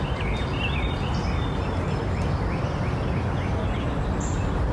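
A bird calling in a quick series of short, repeated chirps, about three or four a second, over a steady low rumble of outdoor background noise.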